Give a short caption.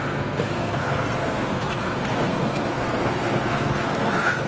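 Steady rushing hum of the electric air blower that keeps an inflatable obstacle course inflated, heard from inside it, with occasional light scuffs against the vinyl as someone climbs.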